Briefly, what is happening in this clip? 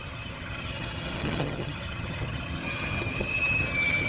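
JCB 214 Series III backhoe's diesel engine running.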